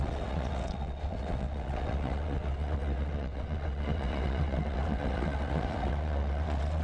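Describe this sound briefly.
Commuter train's passenger coaches passing close by at speed: a steady rumble of steel wheels on the rails over a deep low drone.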